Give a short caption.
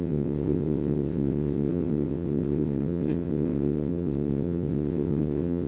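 Cabin noise of a Boeing jet airliner in flight, heard from a window seat: the engines and airflow make a steady low noise that holds without change.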